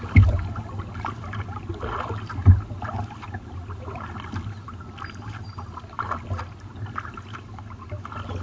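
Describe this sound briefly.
Kayak paddle strokes: the blades dip and splash in calm water, with irregular splashes and drips on each stroke.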